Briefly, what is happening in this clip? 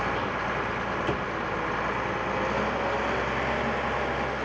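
Heavy diesel engine of a Shantui crawler bulldozer running steadily at close range.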